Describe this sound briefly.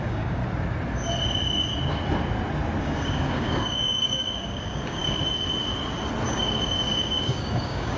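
Pesa Swing 122NaSF low-floor tram running along the track and passing close by, its wheels rumbling on the rails.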